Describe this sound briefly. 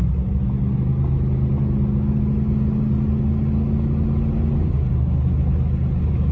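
A Jeep Grand Cherokee 5.9 Limited's 5.9-litre V8, heard from inside the cabin with the exhaust cutout closed, pulling hard at highway speed.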